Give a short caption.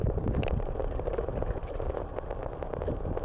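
Wind buffeting the microphone aboard a small sailboat, with scattered sharp knocks.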